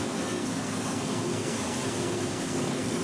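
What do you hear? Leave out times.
Steady machinery noise of a bottle conveyor line running through an in-line container leak tester: an even hiss with a constant low hum.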